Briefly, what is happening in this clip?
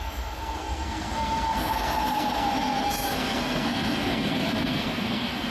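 Indian Railways express train approaching and passing at speed.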